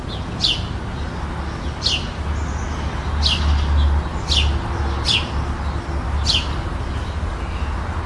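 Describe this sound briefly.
A bird chirping.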